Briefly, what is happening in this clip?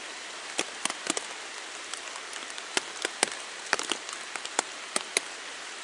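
Rain falling on a cuben fiber (Dyneema composite) tent canopy, heard from inside the tent: a steady hiss with many irregular, sharp drop hits.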